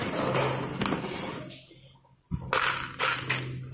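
Dry cat food kibble tipped from a spoon into a small plastic tub, the pellets rattling and clattering against the plastic, in two bouts with a short silent break halfway.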